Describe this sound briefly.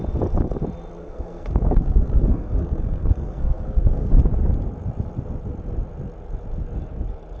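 Wind buffeting the microphone of a handlebar-mounted camera on a moving bicycle, over the rumble of tyres on a paved path. Occasional sharp clicks and rattles come from the bike.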